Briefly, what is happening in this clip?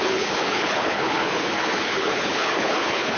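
Freight train of railroad tank cars rolling past close by: steady noise of steel wheels running on the rails, with no let-up.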